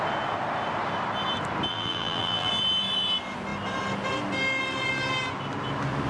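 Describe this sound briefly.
Road traffic: motor scooters and cars running along a multi-lane road, a steady wash of engine and tyre noise.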